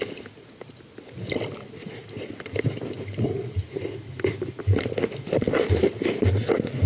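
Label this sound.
underwater bubbles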